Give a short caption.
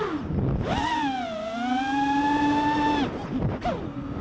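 FPV quadcopter's brushless motors and propellers whining.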